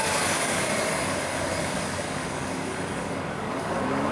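Lamborghini Aventador's V12 engine pulling away, its exhaust note fading as the car drives off. Near the end it swells again with a rising pitch as the engine revs up.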